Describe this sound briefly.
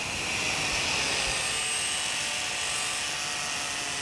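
Angle grinder with an abrasive disc grinding a steel knife blank: a faint, steady motor whine with a hiss of grinding.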